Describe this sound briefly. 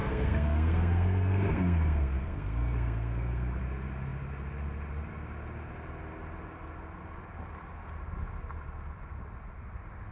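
1971 BMW 1602's 1.6-litre four-cylinder engine being revved with the bonnet open.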